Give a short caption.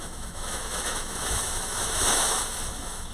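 Plastic packing wrap rustling and crinkling as it is pulled off a telescope by hand, continuous and uneven.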